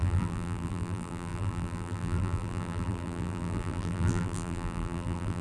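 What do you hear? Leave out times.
Running noise of an old Utrecht sneltram (SIG-built articulated light-rail car) heard from inside as it travels along the track: a steady low rumble of wheels on rail with irregular low swells.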